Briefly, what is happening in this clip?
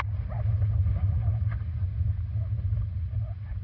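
Wind buffeting a GoPro camera mounted on a windsurf boom, heard as a steady deep rumble through its housing, with a few sharp clicks and knocks scattered through it.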